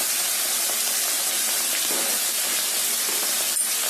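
Ground masala paste sizzling steadily in hot oil in a kadai, with one short click near the end.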